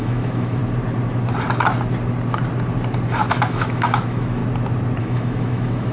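Computer keyboard keys clicking in a few short clusters of taps, over a steady low hum.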